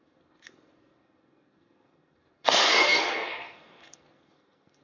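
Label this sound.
revolver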